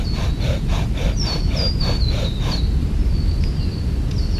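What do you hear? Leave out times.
Bow drill worked at speed: the wooden drill spins back and forth in the hearth board's socket with a rapid, even rhythm of strokes, burning the socket in with smoke rising.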